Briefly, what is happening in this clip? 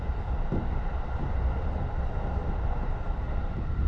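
Electric commuter train running at speed, heard inside the passenger car.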